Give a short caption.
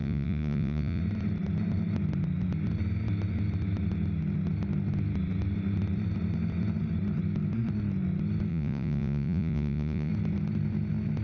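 Quadcopter's electric motors and propellers buzzing steadily, heard close up from a camera mounted on the drone.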